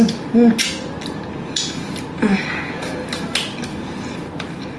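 Close-miked eating sounds: fingers being licked and sucked, then wet lip smacks and mouth clicks while chewing. There are two short "mm" hums near the start and another brief hum about halfway through.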